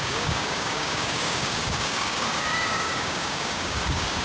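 Steady outdoor rushing noise at a football pitch, with a few faint distant shouts and some dull low thumps.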